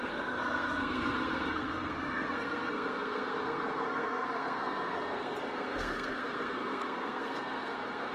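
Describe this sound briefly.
Radio-controlled scale truck driving along the track: a steady mechanical drive sound whose pitch rises and falls with its speed.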